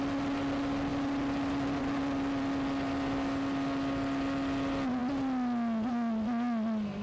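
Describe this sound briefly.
Open-wheel racing car engines heard onboard.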